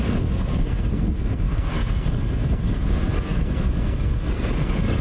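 Wind buffeting the microphone of a moving vehicle as a steady, loud rumble, with the vehicle's running engine and tyre noise on the rough dirt road mixed in.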